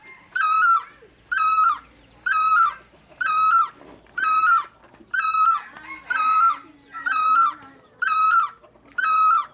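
Great barbet calling: a loud, clear note repeated steadily a little faster than once a second, about eleven times, each note dipping in pitch at its end.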